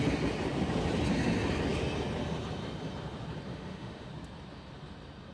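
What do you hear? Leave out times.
Tail end of a freight train, tank cars and a centerbeam lumber car, rolling past on steel rails with a steady wheel rumble and clatter.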